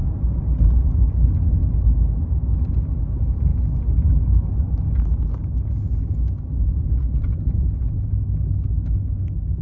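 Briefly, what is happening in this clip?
Low engine and road rumble heard inside a moving car's cabin. It eases as the car slows.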